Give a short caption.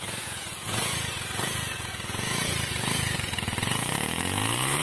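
Bajaj Pulsar 150's single-cylinder engine putters unevenly at idle.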